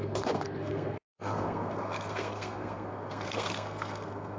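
Steady low hum in a fishing boat with scattered clicks and handling rustles over it; the sound drops out completely for a moment about a second in.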